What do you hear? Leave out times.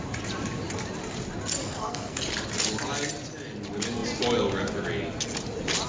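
Busy fencing-hall background of many distant voices.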